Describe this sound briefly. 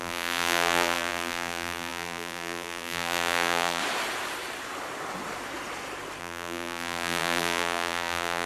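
Ocean surf.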